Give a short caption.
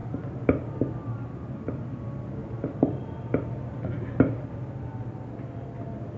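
Wooden rolling pin knocking against a round wooden pastry board while rolling out dough.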